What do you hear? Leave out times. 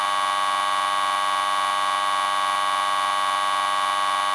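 Miniature battery-powered DC water pump running: a steady, unchanging electric buzz with a strong high hum, starting abruptly as it is switched on.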